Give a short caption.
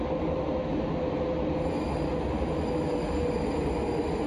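Prague Metro Line A train running in the tunnel, its steady rumble carrying a motor whine that slowly falls in pitch as the train slows for the next station.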